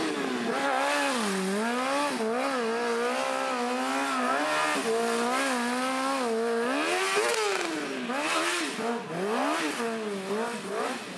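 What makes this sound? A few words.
motorcycle engine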